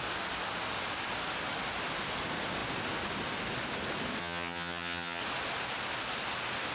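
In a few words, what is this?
rain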